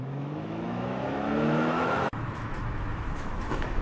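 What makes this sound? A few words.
car engine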